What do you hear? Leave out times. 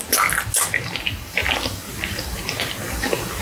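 Close-up mouth sounds of a person eating: wet chewing and smacking, with many short sharp clicks at irregular intervals.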